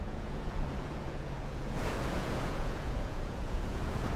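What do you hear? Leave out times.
Ocean surf.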